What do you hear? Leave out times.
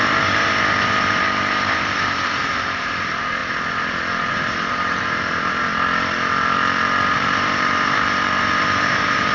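Vehicle engine running steadily while driving, with a steady whine over a low rumble.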